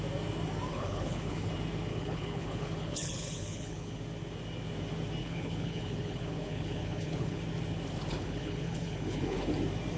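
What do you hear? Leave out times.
Log truck's diesel engine running steadily to drive the hydraulics of its self-loading crane as the grapple lifts logs off the trailer.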